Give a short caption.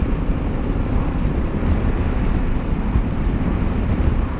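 Steady wind rush on a helmet microphone over the even drone of a Honda CRF1100L Africa Twin's parallel-twin engine, cruising at a constant speed on the open road.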